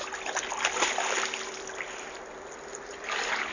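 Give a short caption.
Water splashing and sloshing in two spells.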